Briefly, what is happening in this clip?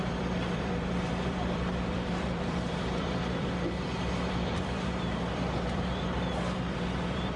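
Steady drone of a fire engine's engine and pump running at the fire, with the hiss of a hose line spraying water.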